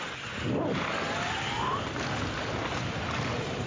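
Steady rushing wind noise from fast movement along a mountain trail, swelling into a whoosh just before the first second, with a faint rising whine through the following second.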